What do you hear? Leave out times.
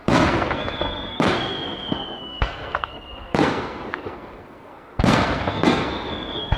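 Aerial firework shells bursting.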